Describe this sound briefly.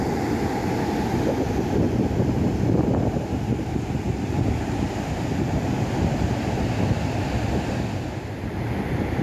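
Water pouring over a reservoir spillway, a steady loud rush of falling water.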